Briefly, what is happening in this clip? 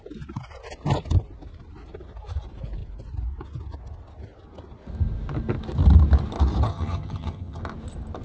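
Screwdriver and small metal parts clinking, with scraping and rustling as screws are taken out of a carpeted boot trim panel.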